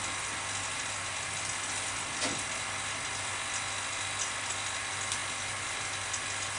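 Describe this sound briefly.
Steady hiss and hum of a vacuum pump drawing down a resin-infusion bag over a carbon-fibre layup.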